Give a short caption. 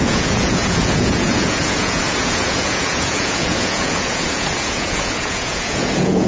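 Strong wind gusting through oil palm fronds, rumbling on the microphone.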